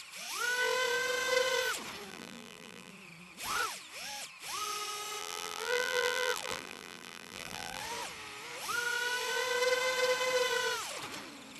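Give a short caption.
FPV quadcopter's brushless motors and 5-inch three-blade propellers whining in flight. The pitch rises and falls with the throttle, with several loud full-throttle punches.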